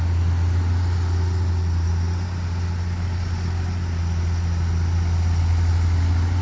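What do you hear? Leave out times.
Komatsu PC200 tracked excavator's diesel engine running steadily.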